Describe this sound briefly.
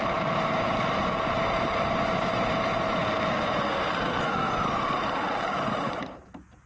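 A 1/8-scale RC rock crawler's brushless electric motor and gear drivetrain whining, heard from on board over a low rumble.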